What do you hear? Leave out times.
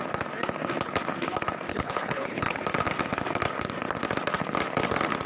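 Firecrackers going off on the ground: a dense, unbroken crackle of rapid small bangs, with a steady high tone running under it.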